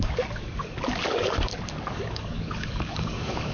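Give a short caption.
Water splashing as a hooked smallmouth bass thrashes at the surface of a shallow stream, with a few sharp knocks from handling the fly rod and camera.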